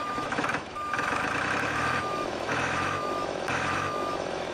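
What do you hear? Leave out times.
Tractor engine running steadily.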